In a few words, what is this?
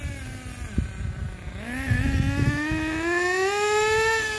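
nitro RC engine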